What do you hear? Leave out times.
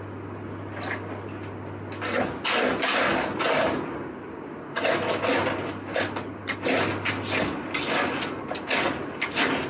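A cat digging in a litter box, its paws raking and scraping the litter in several bursts of quick scratches with short pauses between them.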